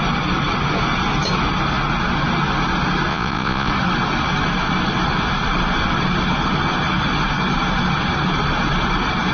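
Lampworking bench torch burning with a steady hiss. A single sharp click comes about one and a half seconds in.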